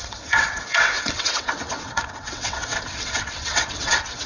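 Three sharp clicks in the first second and a half as the oil feed line's banjo fitting, bolt and sealing washers are put back onto the BMW E46 VANOS unit, then faint handling ticks as the bolt is fitted by hand.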